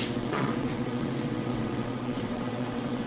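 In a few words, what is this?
container knocking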